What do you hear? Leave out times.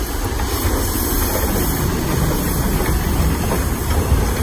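Small narrow-gauge steam locomotive hissing out steam as it sets off.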